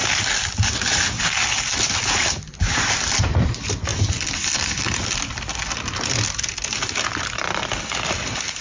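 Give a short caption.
Thin wet-strength tissue paper rustling as a hand rubs and presses it onto a paint-covered gel plate.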